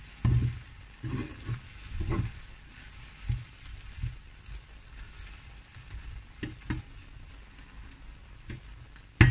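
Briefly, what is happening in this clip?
Plastic slotted spatula stirring and scraping scrambling eggs in a nonstick frying pan while the fat sizzles steadily.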